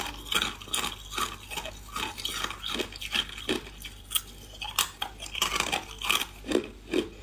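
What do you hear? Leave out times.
Hard ice cubes being bitten and chewed.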